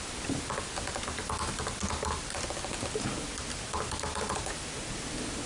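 Typing on a computer keyboard: a run of quick key clicks lasting about two seconds, then a shorter run about three and a half seconds in.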